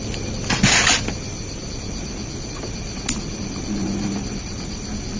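Small metal parts of an RC car's rear differential handled in the fingers: a brief rustle about a second in, then a single sharp metal click a little after three seconds as a metal drive coupler is fitted onto the pinion shaft.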